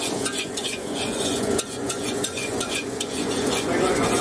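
A metal ladle scraping and tapping against a large wok in repeated stirring strokes, while shredded cabbage, capsicum and chicken sizzle steadily in the hot oil.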